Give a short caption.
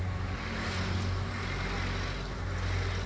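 Bus engine and road noise heard from on board, a steady low drone with tyre and wind rush.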